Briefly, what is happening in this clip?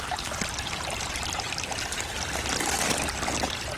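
Runoff water trickling steadily through a flood-eroded gravel washout rut.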